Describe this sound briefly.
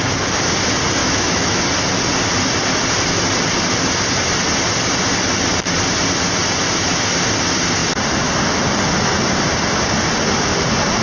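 Tall waterfall falling free from a rock cliff, heard close up in its spray: a steady, even rush of falling water.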